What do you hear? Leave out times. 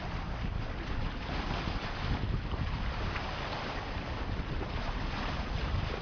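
Wind buffeting the microphone, with water rushing along the hull of a sailboat under sail: a steady, uneven noise.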